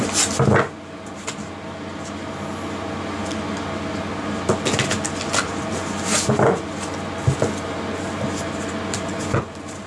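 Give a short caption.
A deck of tarot cards being shuffled overhand by hand: soft slaps and flicks of cards coming in several short bursts with pauses between them. A faint steady hum runs underneath.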